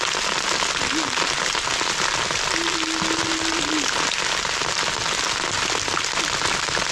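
Steady rain falling on fallen dry leaves and wet ground, with many close individual drop hits.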